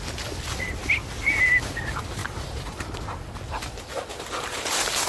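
Footsteps rustling through dry fallen leaves, getting busier near the end. A dog gives a few faint short whines between about a half and one and a half seconds in.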